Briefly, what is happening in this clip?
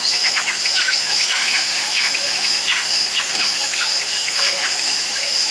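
Steady high pulsing chorus of calling frogs and insects, with brief buzzy trills now and then.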